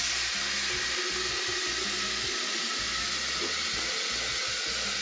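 Kitchen tap running in a steady stream, filling a coffee pot with water at the sink.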